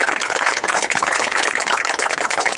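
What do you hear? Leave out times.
A small crowd applauding, with many hands clapping in a dense, steady patter.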